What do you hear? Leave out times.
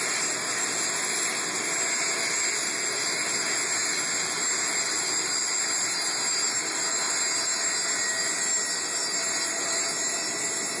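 Turbofan engines of a taxiing twin-engine business jet, a steady rushing jet noise with a high whine.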